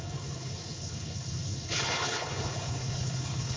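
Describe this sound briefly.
CSX freight train led by an EMD SD70MAC diesel locomotive, sounding its air horn in three blasts as it approaches, the last two close together.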